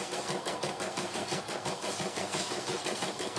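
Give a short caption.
CNY E900 computerised embroidery machine stitching a design: a steady, fast, even needle clatter as the hoop shifts the fabric.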